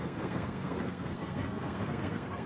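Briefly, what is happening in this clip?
Motorcycle engine running at a steady cruising speed, with wind rushing over the microphone.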